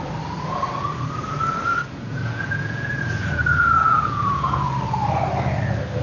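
A siren wailing, its pitch rising slowly for about three seconds and then falling again, over a steady low hum.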